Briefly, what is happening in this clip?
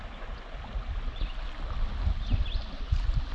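Riverside ambience: a steady hiss of flowing river water, with a few faint bird chirps and a low rumble.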